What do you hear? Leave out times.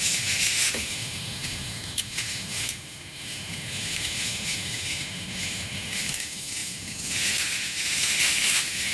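Lever-operated backpack sprayer's wand nozzle hissing in on-and-off spurts as it sprays a paint-and-fungicide mix, with a few sharp clicks along the way.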